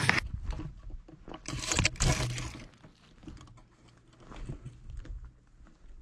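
Rustling and small clicking handling noises, with a louder burst of rustling about one and a half seconds in and faint scattered clicks after it.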